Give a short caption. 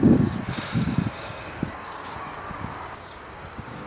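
Crickets chirping in a steady, high-pitched pulsing trill.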